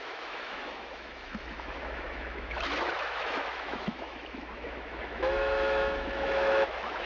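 A horn sounds one long blast of about a second and a half, several pitches at once, over a steady rushing noise that swells and fades.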